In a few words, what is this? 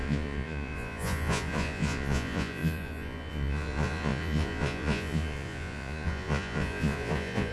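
passenger train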